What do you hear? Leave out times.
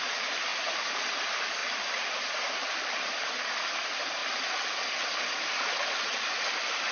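Shallow rocky stream running steadily over stones, a continuous even rush of water.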